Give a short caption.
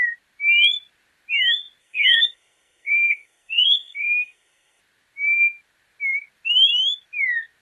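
Orange-backed troupial (João-pinto) singing: a long series of loud, clear whistled notes, rising slurs alternating with short level notes, delivered in quick phrases with a couple of brief pauses.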